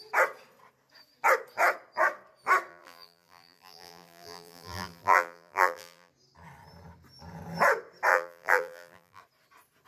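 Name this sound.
dog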